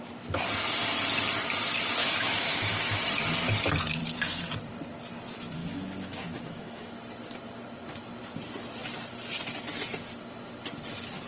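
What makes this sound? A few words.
water tap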